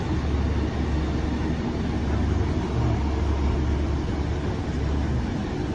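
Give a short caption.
Cabin noise inside a moving British Rail Class 150 diesel multiple unit: a steady low drone from the underfloor diesel engine under the wheel-on-rail rumble of the train at speed.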